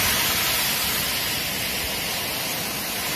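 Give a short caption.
Sea surf breaking and washing up a sandy beach, the noise swelling and ebbing with each wave, with wind rumbling on the microphone.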